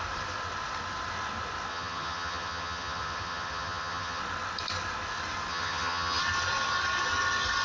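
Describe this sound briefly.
Computer mouse button clicking.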